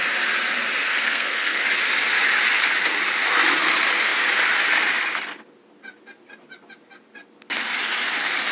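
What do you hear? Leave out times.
Model train running on its track: the locomotive's small electric motor and the wheels on the rails make a steady whir with light clicking.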